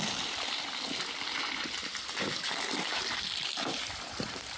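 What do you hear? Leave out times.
Water trickling and splashing.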